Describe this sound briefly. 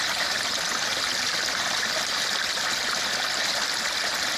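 Small, shallow stream trickling and splashing in two little spills over low, flat stone ledges: a steady water sound.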